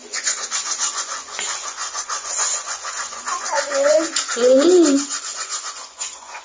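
A toddler brushing her teeth with a manual toothbrush: faint, rapid scratchy scrubbing of the bristles. The child's voice gives two short gliding sounds, about three and a half and four and a half seconds in, the second the loudest.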